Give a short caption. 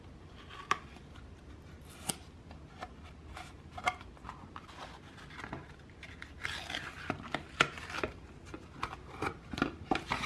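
Plastic packaging and small items being handled and opened by hand: rustling and crinkling with scattered sharp clicks and snips.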